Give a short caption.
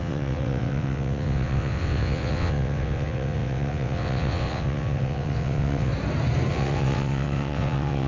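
John Deere 8360RT track tractor's 9.0-litre six-cylinder diesel running steadily as the tractor drives and turns, its pitch wavering slightly, with short bursts of higher rushing noise coming and going.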